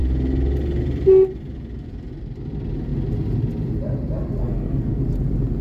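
Steady low rumble of road traffic, with one short, loud vehicle horn toot about a second in.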